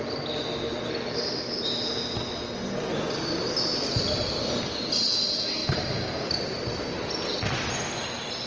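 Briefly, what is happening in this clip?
Futsal play in a large echoing indoor hall: sneakers squeaking on the court floor, the ball kicked and bouncing with sharp knocks, and indistinct shouts and chatter from players and spectators.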